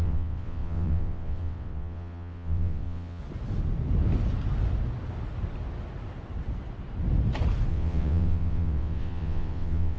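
Strong wind buffeting the camera microphone, a loud low rumble that swells and eases in gusts.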